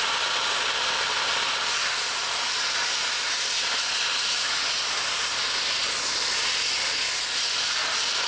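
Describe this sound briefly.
Cryojet dry-ice (CO2) blasting gun spraying continuously: a loud, steady hiss of compressed air and ice.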